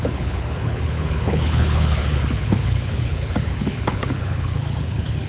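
Low rumble of passing road traffic that swells as a vehicle goes by about two seconds in. Light clicks and taps of plastic food-container lids being handled come through it several times.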